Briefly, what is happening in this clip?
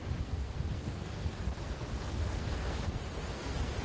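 Water pouring from a large dam's spillway outlets.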